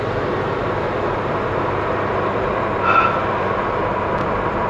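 Steady engine and road noise inside the cabin of a VW Golf V GTI, its turbocharged 2.0-litre four-cylinder cruising at about 60 km/h, with a couple of clicks at the start and a short squeak about three seconds in.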